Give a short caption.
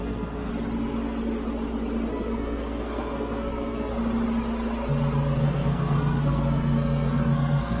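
Husqvarna GT52XLS riding lawn mower running steadily as it mows, getting gradually louder as it drives closer.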